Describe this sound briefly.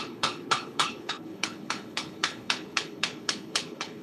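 Blacksmith's hand hammer striking hot steel on an anvil horn.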